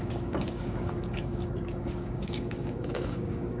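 A child chewing a mouthful of poached egg set in gelatin aspic, faint, with a few soft short clicks, over a steady low room hum.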